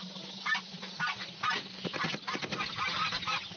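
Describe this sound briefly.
Wooden planks knocking and clattering as they are handled and fitted on a wooden boat's bow, with sharp knocks and two quick runs of rapid clicks. Poultry honk in the background.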